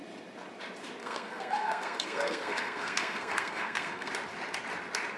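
Audience applauding at the end of a dance number, the clapping swelling about half a second in, with a brief whoop from the crowd around one and a half seconds in.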